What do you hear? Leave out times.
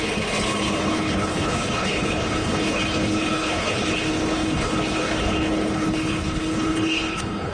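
Freight train with diesel locomotives moving slowly along the track.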